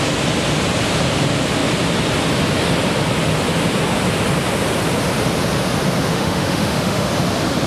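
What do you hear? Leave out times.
Steady, loud rushing of water pouring over Niagara's Horseshoe Falls.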